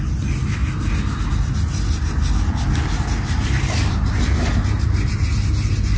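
Felt-tip markers rubbing and scratching on paper as a child colours in, faint and irregular over a low steady background hum.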